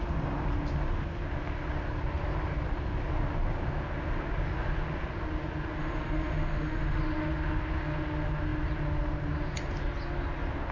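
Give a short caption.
Steady rolling noise of a bicycle on the move: tyres on pavement and wind on the bike-mounted microphone, with a wavering low hum and a few faint clicks.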